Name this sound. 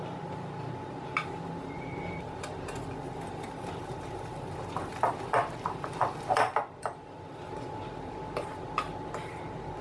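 whisk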